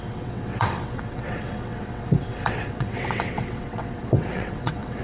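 Plastic round multi-pin wiring-harness connector being lined up and threaded together by hand, giving several short sharp clicks and knocks, the loudest about a second in, over a faint steady hum.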